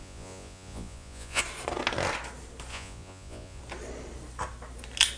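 LEGO bricks being handled and pressed together by hand: small plastic clicks and rustling, with a louder burst of clicking and rustling about a second in and a sharp click near the end.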